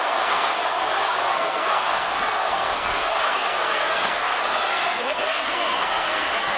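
Boxing arena crowd, a steady dense din of many voices chanting and cheering for Roy.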